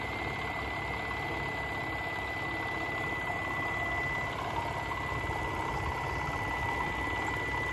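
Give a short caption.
Single-cylinder Dongfeng diesel engine on an asphalt-cutting road saw, running steadily.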